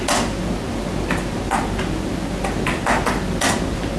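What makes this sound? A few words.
laptop keyboard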